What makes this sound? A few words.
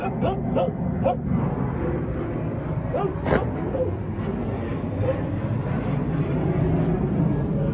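dog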